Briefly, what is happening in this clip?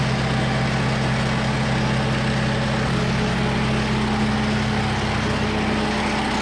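Kubota M7060 tractor's four-cylinder diesel engine running steadily at idle.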